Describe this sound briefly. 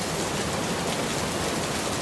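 Steady rain falling on surfaces, an even hiss with no pauses.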